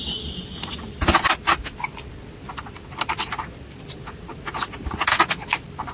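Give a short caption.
Keys clicking and clacking on a Redgear Shadow Blade mechanical keyboard, in irregular clusters of strokes with short pauses between them.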